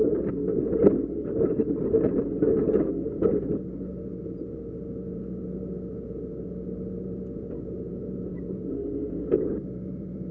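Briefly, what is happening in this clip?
Doosan DX140 excavator's diesel engine running under hydraulic load, heard from inside the cab, with frequent knocks and clatter as the bucket works the dirt.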